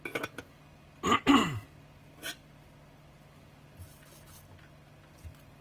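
A person clearing their throat: two quick, loud bursts with a falling pitch about a second in. A few light clicks and a faint steady low hum sit around them.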